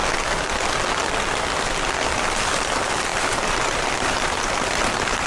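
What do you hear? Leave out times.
Heavy rain falling steadily: an even hiss made of countless fine drop impacts, with no let-up.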